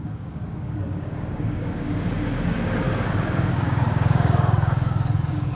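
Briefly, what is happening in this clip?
A motor vehicle passing on the road.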